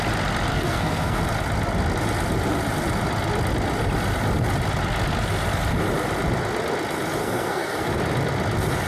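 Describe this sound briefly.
Tractor engines running steadily.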